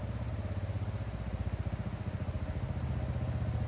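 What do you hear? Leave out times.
Kawasaki KLR650's single-cylinder engine running on the move.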